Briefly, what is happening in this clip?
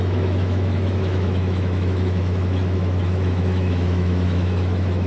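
Heavy diesel engine of earthmoving machinery running steadily, a constant deep drone with no change in revs.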